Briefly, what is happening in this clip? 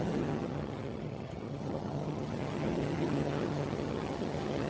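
Ocean surf with waves breaking and washing in one after another.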